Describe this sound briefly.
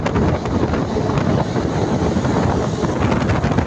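Wind rushing over the microphone from the window of a moving bus, over the steady rumble of the bus and the road.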